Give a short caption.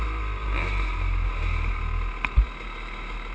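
Dirt bike engines running and revving in bursts, with scattered knocks and clatter, over a steady low rumble.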